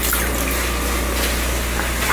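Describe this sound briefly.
Egg-yolk feed mixture dripping and splashing into a catfish fry tank from a hand-held bowl, in scattered drops and small splashes, over a steady low hum.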